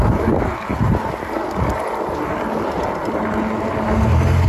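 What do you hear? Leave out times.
Electric bike hub motor whining steadily while riding, with wind buffeting the microphone and a few short knocks from bumps in the road surface.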